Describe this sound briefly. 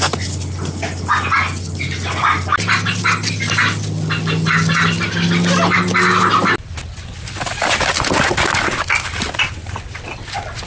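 A steel trowel spreading, scraping and patting wet cement mortar, with many short scrapes and taps, and trowelfuls scooped from a plastic basin.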